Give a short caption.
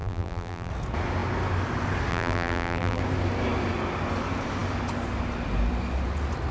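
Street traffic noise: car engines running, with a steady low hum.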